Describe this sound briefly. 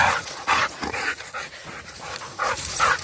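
A dog panting hard at close range while playing, in quick rough breaths.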